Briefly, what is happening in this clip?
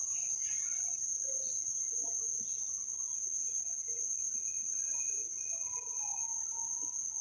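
A steady, high-pitched tone held at one pitch throughout, over faint scattered scraping as a spoon stirs spiced vegetables frying in a steel kadhai.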